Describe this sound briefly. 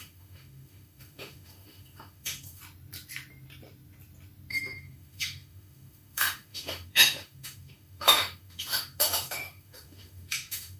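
Scattered clinks and clicks of tableware as food is handled: a metal spoon against a glass serving bowl and plates.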